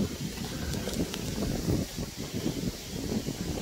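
Low, gusty rumble of wind buffeting the microphone.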